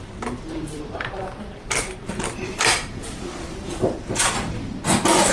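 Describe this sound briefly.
Irregular small clicks and taps of a rifle and shooting gear being handled.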